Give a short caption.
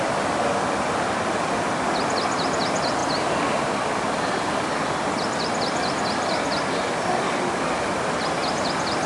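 Steady noise of road traffic.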